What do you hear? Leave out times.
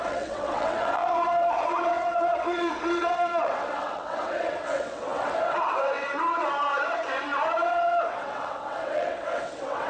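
A crowd of marchers chanting slogans in unison, with rhythmic pauses between phrases.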